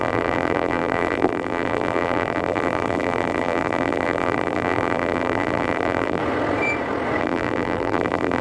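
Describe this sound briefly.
Metal lathe running steadily, with a constant high-pitched whine over the machine's noise, while a tool cuts grooves and a profile into the spinning metal workpiece.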